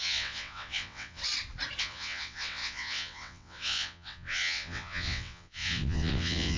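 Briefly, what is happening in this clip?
A flock of black-headed gulls calling excitedly, many short harsh cries overlapping continuously as they squabble over food.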